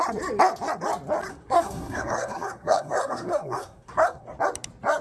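German Shepherd dogs barking over and over in rapid, overlapping barks, with whines mixed in.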